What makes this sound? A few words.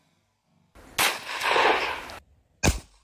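revolver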